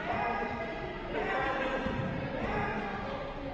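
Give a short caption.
Indoor volleyball being played: sharp hits of the ball and thuds on the hardwood court, with players' voices and calls echoing around the gym throughout.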